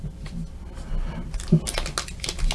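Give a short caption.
Foil wrapper of a Panini Mosaic basketball card pack crinkling and tearing as it is opened by hand. A few faint handling clicks come first.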